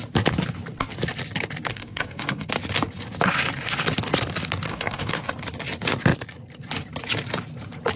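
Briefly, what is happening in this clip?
Vinyl zippered cash envelopes in a ring binder crinkling and rustling as they are handled and filled with bills, with scattered sharp clicks and taps throughout.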